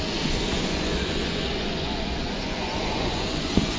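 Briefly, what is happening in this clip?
Road traffic with heavy diesel trucks approaching, their engines running with a steady low rumble over tyre and road noise.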